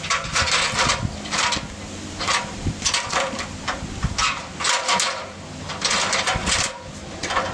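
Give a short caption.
Aluminum extension ladder being lifted and shifted sideways: repeated irregular metal clanks and knocks as its rails and rungs shift and settle.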